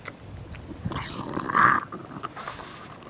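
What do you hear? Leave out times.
Pug eating raw pumpkin with its face pressed into the flesh: irregular bursts of noisy breathing, chewing and biting as it paws at the pumpkin.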